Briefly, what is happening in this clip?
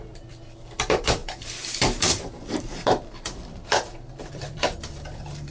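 Hands tearing open a Panini Absolute basketball card pack.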